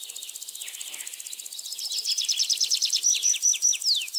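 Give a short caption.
Birds singing outdoors, with loud runs of quick, repeated downward-slurred chirps, over a steady high insect buzz.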